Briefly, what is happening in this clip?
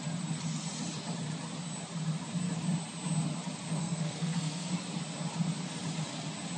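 Tube chain conveyor running: its drive and the disc chain moving through the steel tubes and around the corner wheels make a steady mechanical hum with a thin high whine.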